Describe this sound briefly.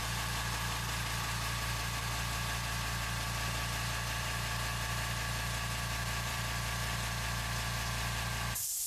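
Two short airbrush hisses.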